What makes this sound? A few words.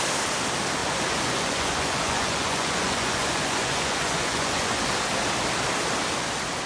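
stream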